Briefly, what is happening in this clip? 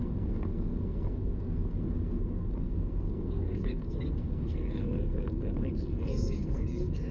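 Steady road and engine noise heard from inside a vehicle's cabin at motorway speed on a wet road, a loud even rumble throughout.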